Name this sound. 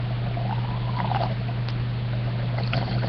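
bong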